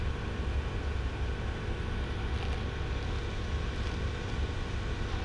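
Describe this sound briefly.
Steady low rumble with a constant, unchanging machine-like hum.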